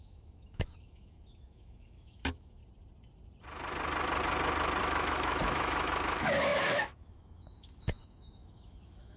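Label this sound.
engine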